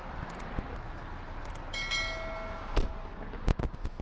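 A car door being opened and handled against a steady wash of traffic noise. About two seconds in, a single pitched tone sounds for about a second. A loud knock follows, then a few sharp knocks near the end.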